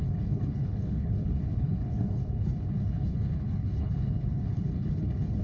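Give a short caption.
Cabin noise of an Embraer ERJ-175 jet under high thrust: a steady deep rumble with the humming drone of its GE CF34 turbofan engines over it, heard from inside the passenger cabin.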